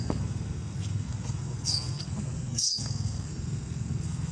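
Baby macaque monkey giving short, high-pitched squeaking cries, three in all: one at the start and two about two and three seconds in, over a steady low hum.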